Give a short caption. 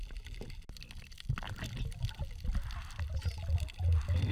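Underwater sound through a camera housing.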